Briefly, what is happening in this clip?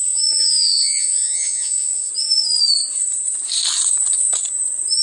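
Outdoor ambience: a steady, high-pitched insect whine.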